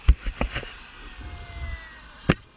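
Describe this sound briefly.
Handling noise from a camera in a waterproof case: scattered knocks and thumps with rubbing and scraping as it is carried and moved around.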